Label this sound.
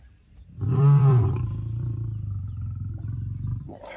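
lion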